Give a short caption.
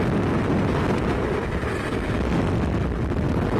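Freefall wind rushing over a camera microphone: loud, steady noise.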